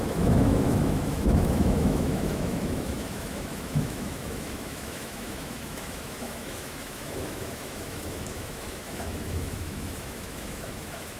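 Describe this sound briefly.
Thunderstorm.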